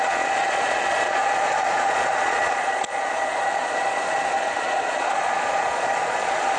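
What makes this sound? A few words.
hair dryer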